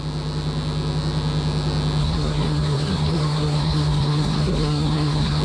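Steady electrical hum with a slight regular pulsing, swelling a little over the first two seconds and then holding level.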